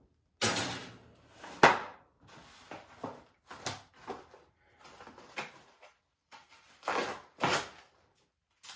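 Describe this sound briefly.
A Hungry Man TV-dinner box and its plastic bag being handled and torn open.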